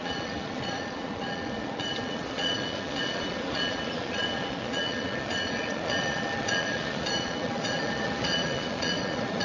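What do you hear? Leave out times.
Two EMD GP38-2 diesel locomotives with 16-cylinder 645 engines approaching and passing slowly, engines running.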